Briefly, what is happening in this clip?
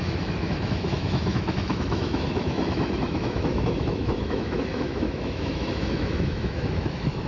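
Freight train of tank cars and boxcars rolling past close by: a steady rumble of steel wheels on rail, with rapid clicking as the wheels cross the rail joints.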